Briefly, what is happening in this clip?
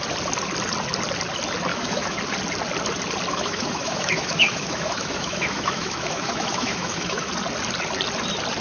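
Shallow rocky stream trickling and running steadily, with a few faint ticks.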